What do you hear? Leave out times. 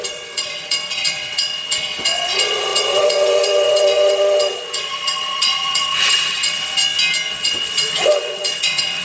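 Baldwin steam locomotive's chime whistle sounding four blasts, the third short and the last long, in the pattern of a grade-crossing signal.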